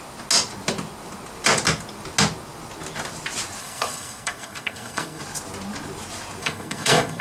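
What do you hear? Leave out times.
Plastic snap clips of an ASUS K555L laptop's case clicking as the case is pried apart with a plastic pry tool. Scattered sharp clicks.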